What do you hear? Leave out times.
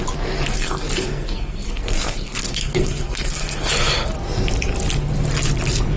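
Fingers squeezing and mixing rice into chicken curry gravy on a steel plate: wet squelching with many small clicks, over a low steady hum.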